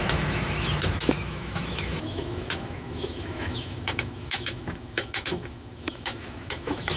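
Coffee beans crackling in second crack: sharp, irregular snaps, sometimes two or three close together, over a low steady hum that drops away near the end.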